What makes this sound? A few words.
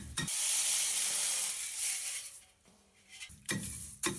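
mortar and pestle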